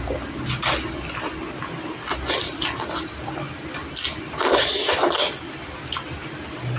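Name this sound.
slurping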